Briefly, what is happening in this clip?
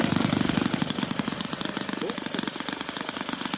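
ENYA R155-4C four-stroke model aircraft engine running at low throttle as the RC plane rolls out and taxis.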